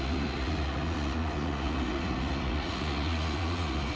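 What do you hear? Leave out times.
Dornier 328's twin turboprop engines and propellers running steadily as the airliner taxis after landing, a constant droning hum with no change in pitch.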